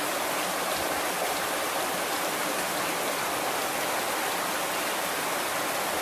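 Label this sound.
water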